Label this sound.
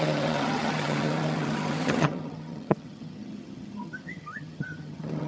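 room noise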